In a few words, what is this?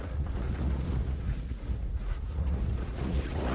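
wind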